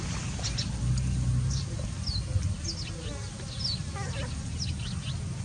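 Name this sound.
chirps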